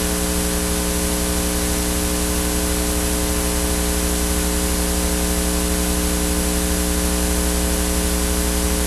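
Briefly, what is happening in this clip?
Steady electrical mains hum over an even hiss, unchanging throughout.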